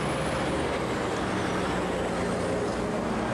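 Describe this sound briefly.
Steady road traffic close by: cars, vans and a truck passing one after another, with tyre noise and engine hum that swell and fade as each goes by.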